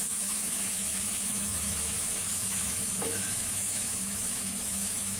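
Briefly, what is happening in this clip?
Chicken pieces sizzling as they fry in spice masala in a karahi, while being stirred, with a few short knocks of the spoon against the pan.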